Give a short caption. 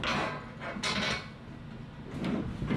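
Steel bolts, washers and nuts clinking and knocking against a powder-coated steel MOLLE panel as they are handled and set into its holes, a run of irregular clicks and knocks.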